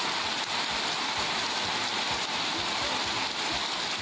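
Heavy rain falling steadily on a corrugated metal roof and pouring off its edge onto muddy ground.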